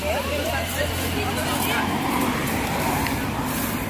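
Street ambience: a low, steady traffic rumble with faint voices of people nearby, no clear words.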